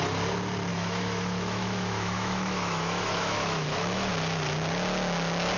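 Engine of a 4x4 truck running loud and steady, its pitch wavering slightly up and down with small changes in throttle.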